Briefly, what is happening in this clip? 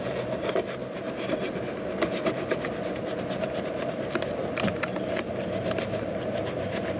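Stiff plastic multimeter packaging being cut open around its heat seals, with a run of irregular crackling, snapping and scraping clicks.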